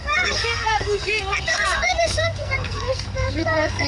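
Several children's high-pitched voices calling out and chattering over one another.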